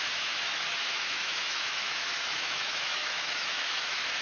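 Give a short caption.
HO-scale model freight trains rolling past on two tracks at once: a steady rolling noise of metal wheels on the rails.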